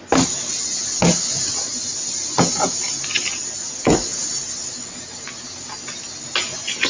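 Tarot deck tapped and squared on a wooden table, making about four sharp knocks spaced roughly a second apart, then a couple of fainter taps near the end.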